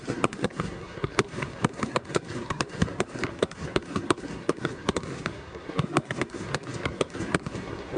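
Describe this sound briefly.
Consumer fireworks battery (Elite Brand Event Box Palm Battery W-105) firing shot after shot without a break.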